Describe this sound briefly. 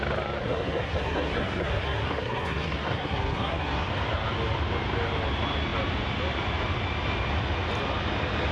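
Jet engines of an Air Canada Airbus A330 as it rolls along the runway: a loud, steady engine noise with a low hum underneath.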